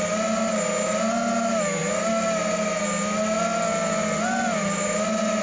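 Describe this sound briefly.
A 6S FPV quadcopter's motors and propellers whine steadily as it flies slowly at low height.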